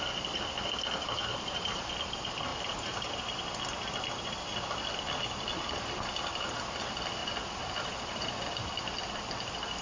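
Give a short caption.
Hot water poured in a thin stream from a drip kettle onto coffee grounds in a paper-filter pour-over dripper: a faint, steady trickle, over a steady high tone, with a few faint clicks.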